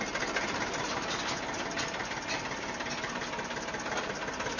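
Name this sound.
tractor engine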